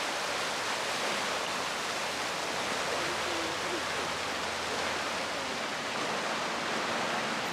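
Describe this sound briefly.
Water gushing through the sluices of a staircase canal lock's upper gates into the chamber below, a steady rushing churn: the lock is filling to raise the boats inside it.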